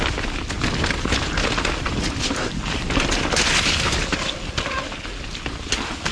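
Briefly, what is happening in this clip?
Mountain bike riding fast down a wet, rough singletrack: constant rumble of tyres and wind on the camera, with rattling knocks over roots and rocks.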